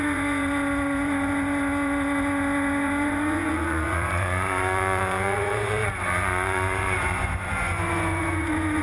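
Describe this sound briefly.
Sports motorcycle engine heard onboard at track speed. Its pitch rises and falls through the bends, with a few sudden drops where it changes gear.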